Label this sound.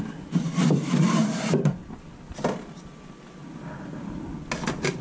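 pot lid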